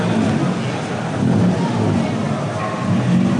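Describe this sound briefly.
Honda Integra's four-cylinder engine revved hard in three bursts, the last held longer at a steady pitch: revving against the rev limiter.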